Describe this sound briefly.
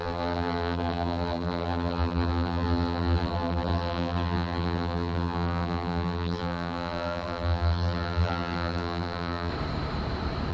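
Steady vehicle rumble with no distinct passing event, over a thin steady high whine, with a few faint short chirps.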